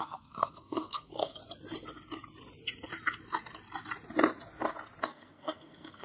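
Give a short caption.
Close-miked chewing and crunching of food: irregular crisp bites and mouth clicks.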